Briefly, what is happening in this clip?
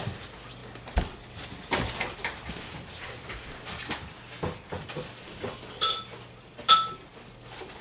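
Water running from a tap with dishes and cutlery clattering, as at a sink.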